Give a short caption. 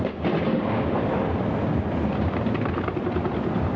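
Fireworks fired from the Taipei 101 skyscraper: a dense, continuous barrage of bangs and crackling.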